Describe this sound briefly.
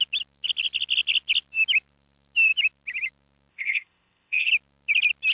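House sparrow chirping: quick runs of short, repeated chirps broken by brief silences.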